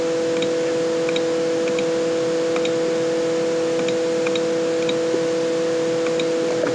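Steady electrical hum with a scattering of faint computer mouse clicks.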